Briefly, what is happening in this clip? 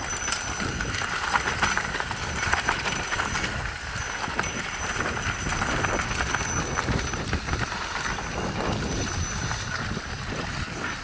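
Mountain bike descending a rough dirt trail: a continuous rattle and clatter of the bike over the ground.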